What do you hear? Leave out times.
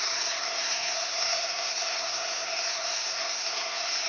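Electric angle grinder running steadily at speed, its disc working the wood of a hiking stick to carve a hand grip.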